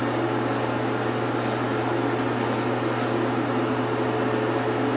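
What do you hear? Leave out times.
Steady mechanical hum of a fan-like appliance, unchanging throughout, with faint rubbing of hands working lather into a wet dog's coat.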